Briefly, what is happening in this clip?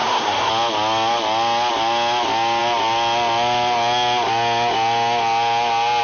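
Stihl 070 two-stroke chainsaw ripping a very hard red meranti log lengthwise into planks, held at full throttle under load with a slightly wavering pitch.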